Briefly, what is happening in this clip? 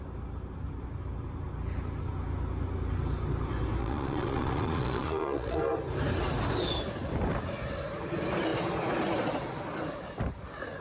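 A train horn ends its blast.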